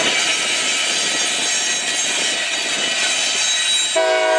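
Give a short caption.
Norfolk Southern diesel freight locomotives passing close by, with engines running and wheels going over the rail with occasional sharp clacks.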